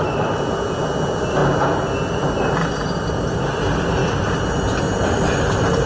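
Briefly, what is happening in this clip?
R42 New York subway train running, a steady rush of wheel and running noise that grows louder as it picks up speed, heard from inside the front car, with a thin steady high tone above it.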